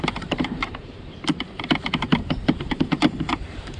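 Rapid, irregular small clicks and rattles of a screwdriver working a screw loose down a deep hole in the plastic motor housing of a Henry vacuum cleaner, metal knocking against hard plastic.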